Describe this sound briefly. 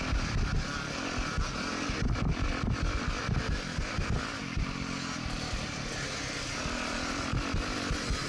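Dirt bike engines running at trail speed, heard close up through a helmet camera on a moving bike, with a steady high hiss over the engine buzz.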